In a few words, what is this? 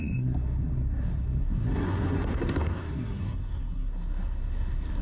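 snowmobile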